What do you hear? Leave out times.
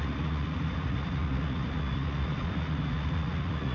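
Multirotor drone's electric motors and propellers running steadily, heard from a camera on the airframe.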